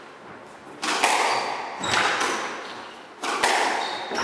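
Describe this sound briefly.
Squash rally: a quick series of sharp cracks as the racket strikes the ball and the ball hits the walls, each ringing on in the hall, with short squeaks of court shoes on the wooden floor between hits.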